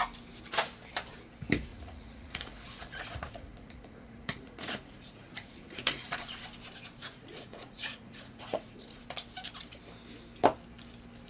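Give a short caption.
Gloved hands handling small cardboard trading-card boxes and cards: scattered taps, clicks and rustles as boxes are opened, slid and stacked.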